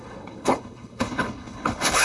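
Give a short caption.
Plastic VHS cassette being handled.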